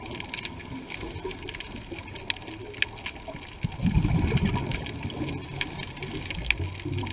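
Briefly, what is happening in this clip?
Scuba regulator breathing heard underwater through the camera housing.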